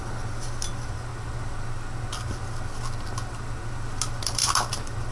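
Thin aluminum soda-can stove pieces handled in the fingers, giving a few faint light clicks, then a quick cluster of sharper clicks about four and a half seconds in.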